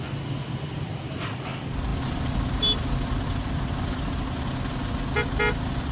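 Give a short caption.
Street traffic: vehicle engines running steadily.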